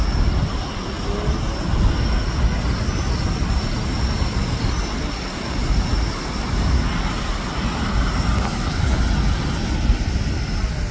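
Outdoor background rumble, uneven in loudness and heaviest in the bass, with a faint steady high tone running through it.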